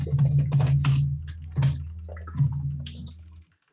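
Computer keyboard typing, a quick run of irregular key clicks over a steady low hum. It cuts off suddenly a little before the end.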